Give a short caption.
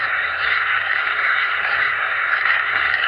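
Tractor engine running steadily while driving across a field, heard from inside the cab: an even drone with a constant low hum.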